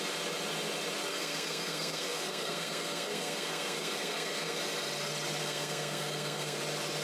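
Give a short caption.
Metal lathe running, its insert tool cutting a ball end on a spinning bar over a steady motor and drive hum. The cutting hiss swells and fades several times as the tool is swung round the ball.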